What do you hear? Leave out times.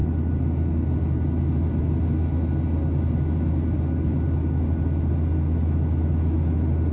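Cabin noise of a Boeing 737-8 MAX in its climb after takeoff: the CFM LEAP-1B turbofan engines and rushing airflow make a steady, loud low rumble, with a faint steady high whine over it.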